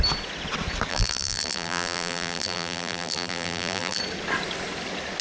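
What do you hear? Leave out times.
Intermittent clicks, ticks and short rattles of fishing tackle being handled close by, a spinning reel among it, in scattered clusters with quieter gaps between.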